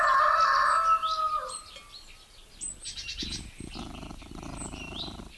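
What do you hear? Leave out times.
Farmyard sounds: livestock bells clinking and ringing over and over, with birds chirping.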